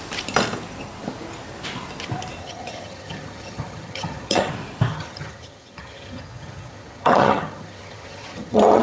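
Small metal parts being handled and fitted on a workbench: scattered light clicks and taps of thin metal legs against a metal ring. About seven seconds in comes a sharper metal knock, followed by a short ringing note.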